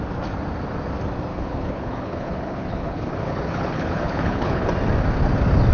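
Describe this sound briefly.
Road traffic outdoors.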